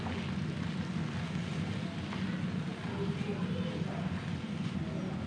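Corn kernels sizzling in a nonstick frying pan with a steady hiss, as a plastic slotted spatula stirs them, making a few faint scrapes.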